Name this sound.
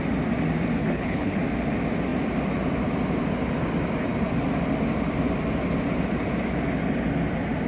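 engine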